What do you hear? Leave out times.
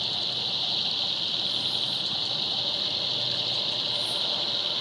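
Steady, high-pitched chorus of night insects.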